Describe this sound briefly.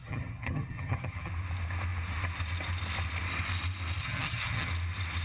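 Steady rush of wind over the microphone of a camera mounted on a hang glider in flight: a deep, unbroken rumble with a hiss above it.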